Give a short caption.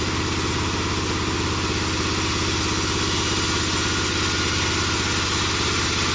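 Large sawmill band saw running steadily, its drive making a constant machine drone.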